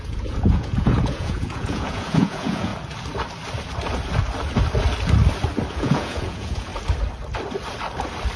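Pool water splashing and churning as a dog swims and ducks under the surface, with gusts of wind rumbling on the microphone.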